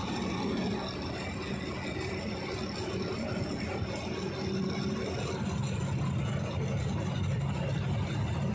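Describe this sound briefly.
Bus engine running steadily with road noise, heard from inside the driver's cab while cruising along the highway.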